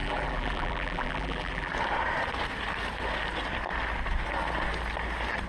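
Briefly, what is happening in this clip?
Mountain bike riding over a rough, stony dirt trail: tyres crunching on loose gravel and the bike rattling in irregular sharp clicks and knocks, with some wind on the microphone.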